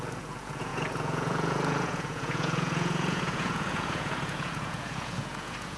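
Small motor scooter engine passing by, growing louder to a peak about one and a half to two and a half seconds in, then fading away.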